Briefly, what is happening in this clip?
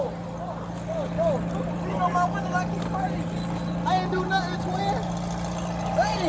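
Indistinct voices of people talking and calling out over a steady low hum of idling vehicles.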